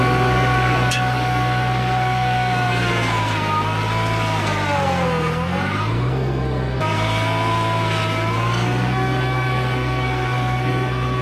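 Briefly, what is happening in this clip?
Summit TX25 compact tractor engine running steadily under load while pulling a ditching box through turf.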